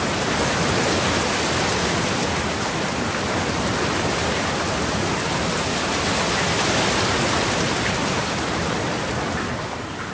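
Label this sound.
rain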